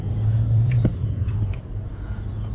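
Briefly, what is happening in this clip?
A low engine hum, its pitch drifting up and down, with a run of short, evenly spaced high chirps from a bird and a few sharp clicks.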